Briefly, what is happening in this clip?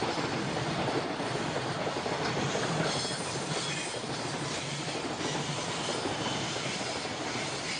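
Container freight train hauled by an EF210 electric locomotive passing close by on a curve: the level builds as it approaches.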